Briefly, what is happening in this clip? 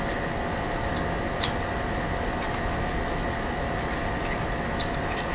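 Electric fan running with a steady hum and hiss, with a few faint clicks of hands handling fried chicken and its packaging.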